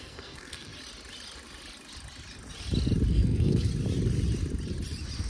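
Wind rumbling on the microphone, with a strong gust about halfway through that slowly eases off. Faint high chirping runs in the background.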